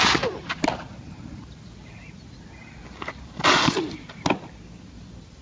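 Two softball pitches. Each is a short rushing noise at the delivery, then about half a second later the sharp pop of the ball into the catcher's mitt; the two pitches come about three and a half seconds apart.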